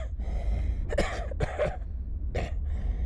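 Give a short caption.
Several short gasps and heavy breaths from fighters winded after a battle, heard over a steady low rumble.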